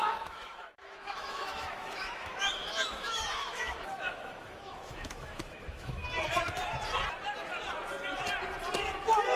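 Dull thuds of gloved punches landing during a boxing exchange, over the voices of an arena crowd and ringside.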